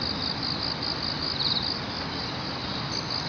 水牆, 桃米里Puli Township - Sound of insects
Sound of insects, Bird sounds, Traffic Sound
Zoom H2n MS+XY
Nantou County, Puli Township, 水上巷, 21 April 2016